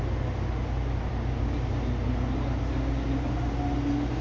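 Interior sound of a Tobu 9000 series electric train car: a steady low hum and rumble, with a faint tone that rises slightly in the second half.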